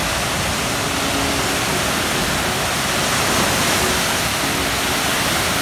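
Ocean surf breaking on a rock breakwater and sandy beach: a steady, unbroken rush of white water with no distinct wave crashes standing out.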